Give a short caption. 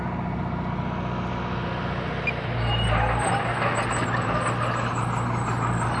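Diesel engine of a small Komatsu D20P crawler bulldozer running steadily while it works.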